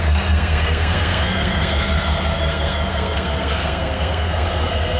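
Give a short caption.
Class 65 'GM' diesel locomotive running with a deep steady drone as it creeps up to the coaches to couple on. Over it, a high squeal slowly rises and falls, and there are a few sharp clanks.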